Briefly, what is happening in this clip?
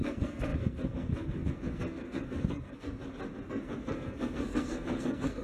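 Small steam locomotive hauling a train of open passenger carriages past, its running mixed with the carriages' wheels rolling over the rails; a loud, continuous sound.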